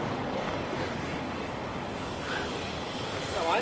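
Steady, even hum of city street traffic with no distinct events.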